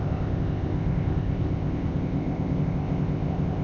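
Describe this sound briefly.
Engine of a compact articulated farm loader running steadily as it pushes manure with a front scraper blade, its pitch dipping briefly and recovering a few times.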